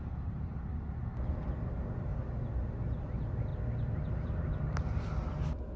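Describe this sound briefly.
Outdoor ambience: a steady low rumble.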